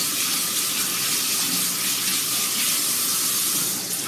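Kitchen faucet running into the sink as hands are washed under it, a steady rush of water that is turned off near the end.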